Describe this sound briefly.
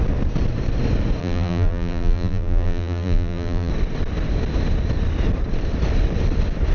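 Wind buffeting the microphone on a moving motorcycle at road speed: a loud, steady low rumble, with the bike's engine running evenly underneath.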